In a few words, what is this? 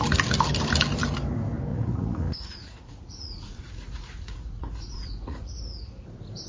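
mixing utensil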